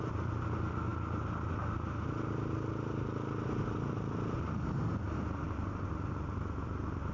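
Honda CB300 motorcycle's single-cylinder engine running steadily under way at cruising speed, with road and wind noise.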